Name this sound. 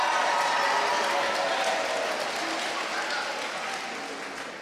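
applause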